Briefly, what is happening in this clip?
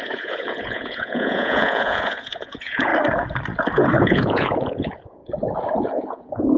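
Creek water sloshing and gurgling as heard from underwater, with churning bubbles as a person wades and moves through it.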